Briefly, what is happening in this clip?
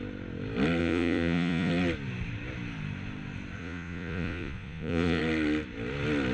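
Motocross bike engine heard from on board, revving up and down continuously as the rider works the throttle and gears around a sand track, with several louder stretches of high revs.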